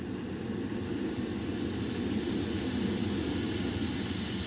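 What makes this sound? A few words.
rumble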